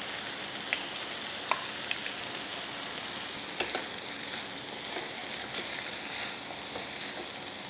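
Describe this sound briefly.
Vegetables sizzling steadily in a pan on high heat with no oil, their cooking water boiling off. A spatula stirring them clicks against the pan several times.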